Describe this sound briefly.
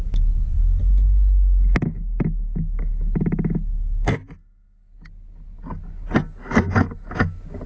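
Handling noise from a rifle-mounted scope camera: clusters of knocks and clicks over a low steady rumble.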